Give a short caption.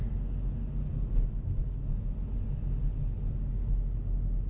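Steady low rumble of a car's engine and tyres heard from inside the cabin while driving at low speed.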